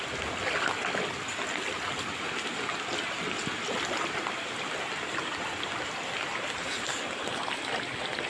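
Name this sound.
rain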